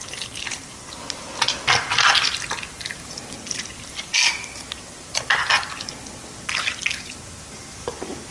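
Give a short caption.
A metal ladle scooping seafood stew and pouring it into a bowl, with liquid splashing and dripping. Scattered clicks and clinks of tableware run throughout.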